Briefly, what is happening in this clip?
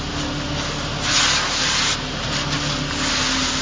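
Concrete mixer truck running steadily while a water hose sprays the chute in bursts to wash it down after the pour.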